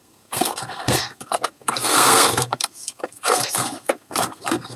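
Cardboard packaging being opened by hand: scattered taps, knocks and scrapes on the box, with a longer scrape about two seconds in as the seal gives way.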